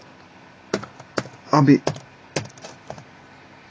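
Computer keyboard keystrokes: about half a dozen separate, sharp taps spread over a few seconds, as a command is typed into a program's input bar.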